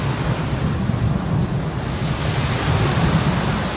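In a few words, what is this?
ocean waves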